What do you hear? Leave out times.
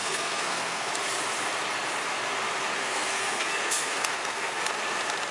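Tractor-trailer's diesel engine running steadily at low speed with the even rumble and hiss of the cab, heard from inside the cab as the truck creeps into a tight turn onto a truck scale.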